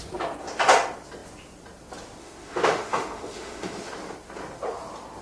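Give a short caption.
Marker pen writing on a whiteboard: a few short scratchy strokes.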